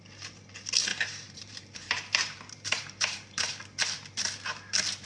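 Kitchen knife chopping vegetables on a plastic cutting board: a steady run of short knocks, about three a second, starting about half a second in.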